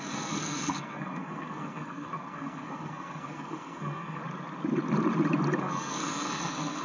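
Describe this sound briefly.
Scuba diver breathing through a regulator underwater.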